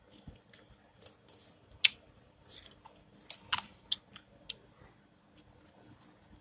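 Scissors snipping through folded newspaper: a run of irregular short cuts, the sharpest about two seconds in and a cluster around three and a half seconds in.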